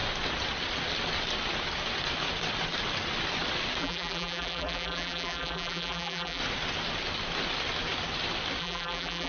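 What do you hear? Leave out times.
Steady rainfall, a dense even patter of drops.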